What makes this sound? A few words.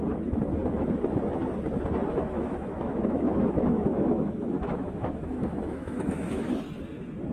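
motorcycle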